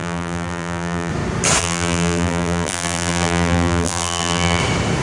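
Badminton rally: four sharp racket strikes on the shuttlecock about a second and a quarter apart, each ringing on in the echoing hall, the last one fainter. Shoes squeak on the court floor after the third hit and again near the end.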